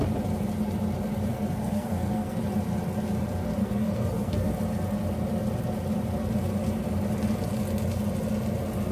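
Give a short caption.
Eggplant omelettes (tortang talong) frying in oil in a nonstick pan: a steady sizzle over a low hum, with a few knocks of a spatula against the pan.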